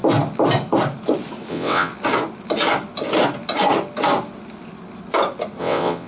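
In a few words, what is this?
surform rasp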